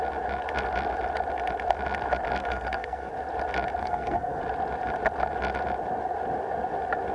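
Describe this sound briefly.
Mountain bike riding over a stony dirt trail: a steady hum from the camera mount under irregular clicks, knocks and rattles as the bike rolls over stones, with a few sharper knocks.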